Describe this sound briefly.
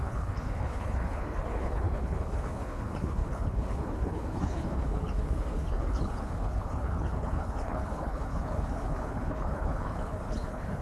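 Boeing 747-400F's four jet engines running in a steady low rumble that swells and eases slowly. Short high bird chirps come and go over it.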